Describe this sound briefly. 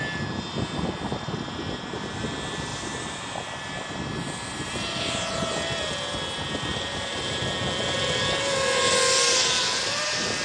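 Thunder Tiger Raptor radio-controlled model helicopter in flight: a steady high whine from its engine and rotor that bends slightly in pitch as it manoeuvres.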